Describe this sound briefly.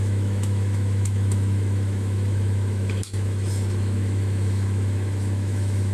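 Cumin seeds frying in hot oil in an iron kadhai, giving scattered faint crackles, over a loud steady low hum.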